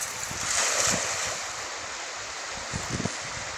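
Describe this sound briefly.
Shallow river water running steadily.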